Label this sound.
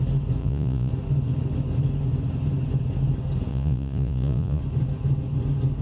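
car engine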